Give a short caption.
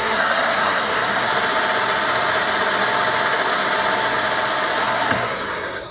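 MSC 14x40 gap bed engine lathe running, its spindle and gears making a steady whine.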